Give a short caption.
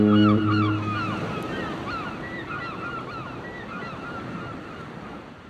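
Seagulls calling over the wash of the sea.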